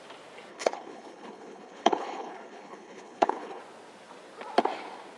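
Tennis ball struck by rackets in a baseline rally: four sharp hits, about one and a third seconds apart, over a low hiss.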